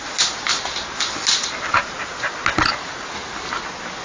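Dog mouthing and tugging a braided rope toy right at the microphone: an irregular string of short, sharp sounds, the loudest two close together near three seconds in.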